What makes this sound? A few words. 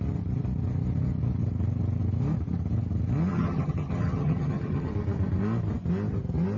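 car engine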